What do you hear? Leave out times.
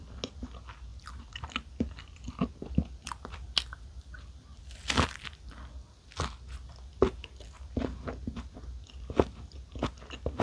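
Close-miked chewing and crunching of mouthfuls of a ricotta club sandwich filled with lettuce, tomato, ham, cheese and apple.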